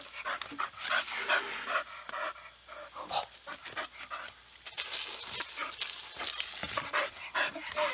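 Bull terrier panting hard and snapping while chasing a jet of water, with the spray hissing, louder from about five seconds in.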